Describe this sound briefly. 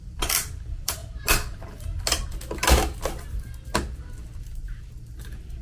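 Cracked iMac front glass panel being pried up and lifted off with suction cups.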